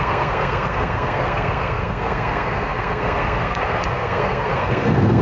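Steady road and wind noise of cars travelling at speed. About four and a half seconds in it turns into a louder, deeper drone of a car cabin on the move.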